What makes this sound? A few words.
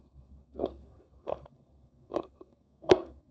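chewing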